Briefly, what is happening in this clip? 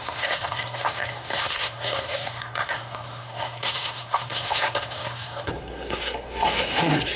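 Wet paper towel rubbing against the plastic of a Vitamix blender jug as it is wiped clean, with irregular little knocks and clatters as the jug is turned and handled, over a steady low hum.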